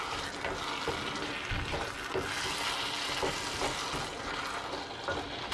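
Onion, tomato and spice masala frying in oil in a pan, sizzling steadily while a wooden spatula stirs it, with scattered taps and scrapes of the spatula against the pan. It is being fried until the oil separates from the masala. The sizzle turns suddenly louder just before the end.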